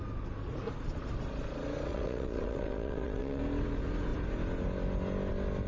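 Bajaj Pulsar RS200's single-cylinder engine pulling under acceleration, its note climbing slowly from about two seconds in, over a heavy rumble of wind on the microphone.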